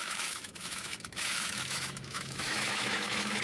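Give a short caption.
Paper sandwich wrapper crinkling and crackling as a fast-food chicken sandwich is handled.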